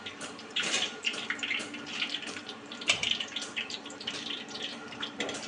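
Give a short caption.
Batter-coated paneer pieces deep-frying in hot oil.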